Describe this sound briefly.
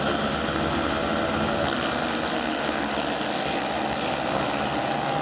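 A grid of supermoto racing motorcycles running their engines together.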